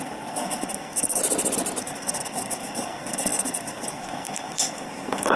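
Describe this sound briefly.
Felt-tip marker rubbing on paper as an area of the drawing is coloured in, a faint scratchy hiss that comes in spells.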